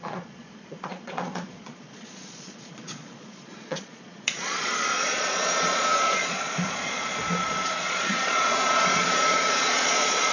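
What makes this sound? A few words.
heat gun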